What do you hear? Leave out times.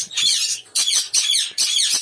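Rubino eastern rosellas in an aviary: a sudden flurry of wing flapping.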